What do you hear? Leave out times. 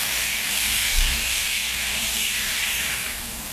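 Ground beef sizzling on a hot oiled Blackstone griddle as a burger ball is smashed flat under a cast iron burger press.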